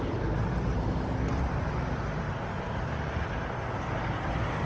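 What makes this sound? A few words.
traffic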